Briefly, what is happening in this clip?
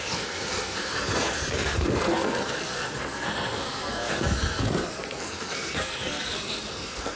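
Radio-controlled buggies racing on a dirt track: small motors whining up and down in pitch over tyre noise on dirt.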